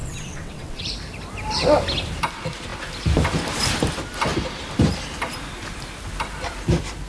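A few bird chirps at first, then scattered light clinks and knocks of crockery and tableware as a soup plate is brought to a set table, with a louder rustle near the end.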